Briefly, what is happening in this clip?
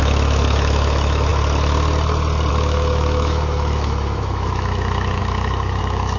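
Eicher 380 tractor's diesel engine running steadily under load while driving a rotavator that churns the soil and forms raised beds.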